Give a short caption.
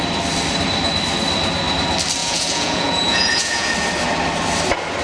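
Steady loud mechanical din of machinery running, with thin high-pitched whining tones that come and go.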